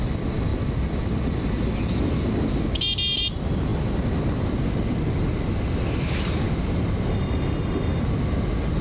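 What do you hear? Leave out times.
Wind rushing over the microphone and engine noise from a moving motorcycle or scooter on the road.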